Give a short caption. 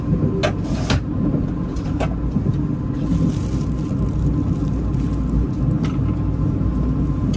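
Steady rumble of a moving vehicle heard from inside, with scattered clicks and rattles and a faint steady whine.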